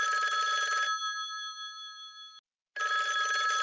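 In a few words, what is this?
telephone bell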